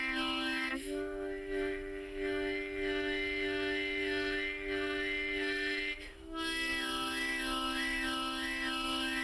Vermont St, Oakland, CA, USA - Basement Frog Harmonica
Used a Tascam DR40 and played a harmonica as I imagine a frog would
10 October 2018, 14:24